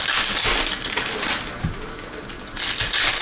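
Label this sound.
card pack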